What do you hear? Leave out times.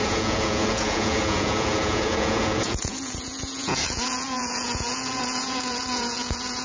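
A small electric power tool running steadily with a high whine.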